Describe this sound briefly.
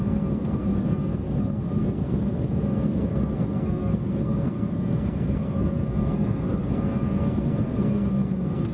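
Steady jet airliner cabin noise heard from a window seat during descent: a low rush of engine and airflow noise with a thin, slightly wavering whine above it.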